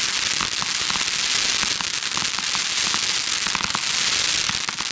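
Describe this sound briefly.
'Rock'n Roll' 100-shot fireworks battery firing.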